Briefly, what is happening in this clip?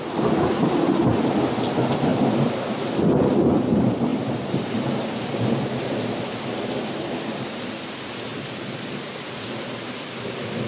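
Steady rain falling throughout.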